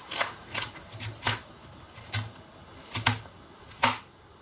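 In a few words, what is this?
knife chopping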